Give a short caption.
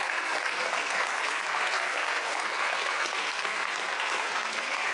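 Theatre audience applauding and cheering steadily as a cast member is called up to the stage.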